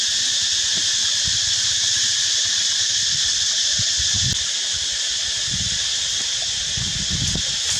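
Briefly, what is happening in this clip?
Steady insect chorus, a constant high buzz in several bands, with scattered low rustles and knocks from handling and movement on the rock.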